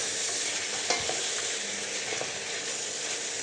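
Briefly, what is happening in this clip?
Raw mutton pieces sizzling steadily in hot oil in a stainless steel pot while being sautéed and stirred with a wooden spatula, with a few light knocks of the spatula against the pot.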